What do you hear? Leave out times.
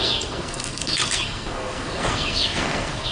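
Rustling and short cuts as a knife slices through a bunch of fresh parsley held in the hand, with brief bird chirps in the background.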